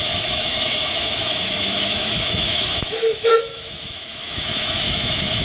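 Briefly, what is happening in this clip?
Narrow-gauge steam locomotive standing with steam escaping in a steady loud hiss.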